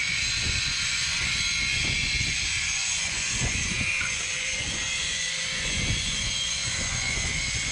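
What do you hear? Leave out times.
Electric angle grinder and sanders grinding down a sailboat's hull and steel keel, running with a steady high whine.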